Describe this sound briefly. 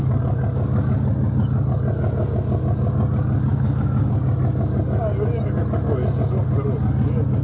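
Fishing boat's engine running steadily under way, a loud low drone, with the sea rushing past the hull.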